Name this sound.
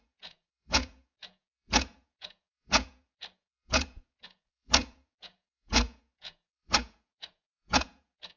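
clock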